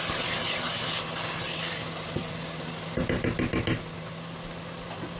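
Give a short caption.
Wooden spoon stirring a simmering pot of sorrel stew.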